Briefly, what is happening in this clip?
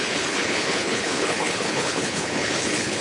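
Loaded coal train's freight cars rolling steadily past, wheels running over the rail joints, with brief high-pitched wheel squeals now and then.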